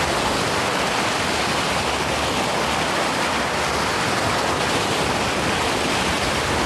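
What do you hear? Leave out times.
Steady rush of water along a moving boat's bow, with wind on the microphone.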